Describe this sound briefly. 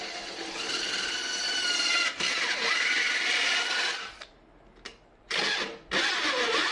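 Makute cordless drill spinning a small circular saw blade as it cuts into a thin sheet-metal tin, a loud high screeching of blade on metal.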